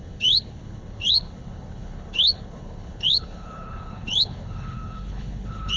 Unnamed Road, Malton, UK - chiffchaff and tractor ...
chiffchaff and tractor ... chiffchaff call ... juxta-positioned with the mating call of a reversing tractor ... loading bales onto an articulated lorry in the middle of a field ...